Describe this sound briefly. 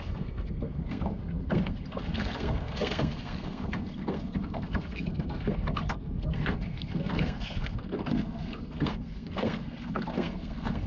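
Small boat on the water with wind on the microphone: irregular knocks and splashy hiss over a steady low hum.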